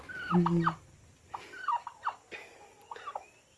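Male domestic turkey gobbling: several short bursts of quick, falling, rattling notes.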